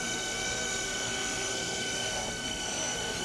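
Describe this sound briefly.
Main spindle of a 2004 Nakamura-Tome WTS-150 CNC turning center spinning empty at a steady high speed: a steady whine of several high tones over a mechanical hum.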